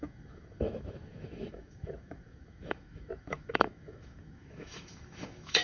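Handling noise as a camera is picked up and repositioned: light rustling with scattered small clicks and knocks, the sharpest run of clicks about three and a half seconds in.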